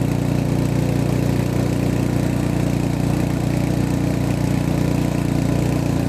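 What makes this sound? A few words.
outboard motor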